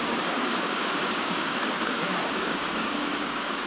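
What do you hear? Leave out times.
Loud, steady hiss of FM receiver static: a wideband FM demodulator on an RTL-SDR dongle, tuned to a distant broadcast station whose signal has faded to the noise threshold. The station's audio is nearly lost beneath the hiss.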